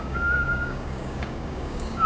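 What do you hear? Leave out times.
A man whistling a slow, wandering tune through pursed lips.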